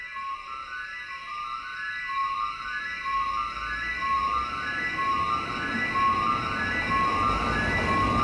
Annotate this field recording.
Some junkies had a drink into a building, where they were uninvited. They made the alarm ring. Nobody cares.